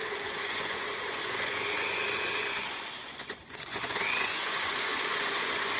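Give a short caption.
Skil jigsaw running while cutting a notch into a piece of bamboo.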